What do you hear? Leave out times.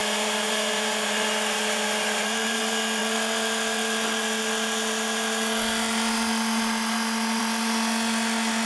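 Small electric motor of the model submarine's dive-tank system running steadily with a whine, blowing the tanks.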